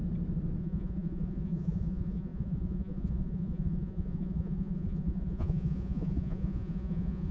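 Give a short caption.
Heavy truck engine running steadily while driving, a constant low drone.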